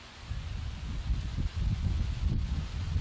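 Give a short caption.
Wind buffeting the camcorder's microphone outdoors: a loud, low rumble that comes in gusts and eases off briefly a few times.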